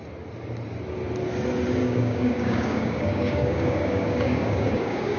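Shopping mall background noise: a steady low rumble under a murmur of distant voices, with faint held tones in the middle.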